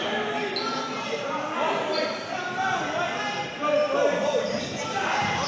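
Indoor basketball game sounds echoing in a large gym: a basketball dribbling on the hardwood floor, short high sneaker squeaks, and players and spectators talking.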